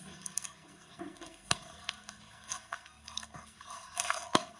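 Hands kneading soft, sticky yeast dough with margarine in a stainless steel bowl: wet squelching and slapping with small ticks, and two sharp knocks, one about one and a half seconds in and a louder one near the end.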